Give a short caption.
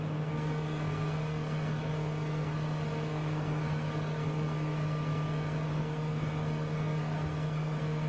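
Motor boat's engine running steadily while underway, a constant drone heard from on board.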